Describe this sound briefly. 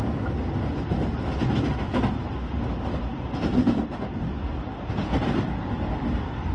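Keio 9000 series electric train running, heard from inside the car: a steady rumble of wheels on rail, with a few clacks over rail joints.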